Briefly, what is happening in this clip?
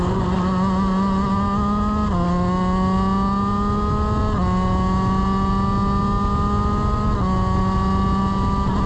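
Shifter kart's Honda CR125 two-stroke engine running hard at high revs.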